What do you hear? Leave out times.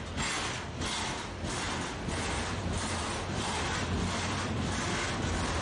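Freight train of container flatcars rolling past close by.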